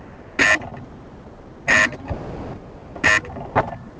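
Video-call audio breaking up: four short, garbled bursts of sound about a second and a half apart, the last two close together, with near silence between them. This is the sign of a dropping connection.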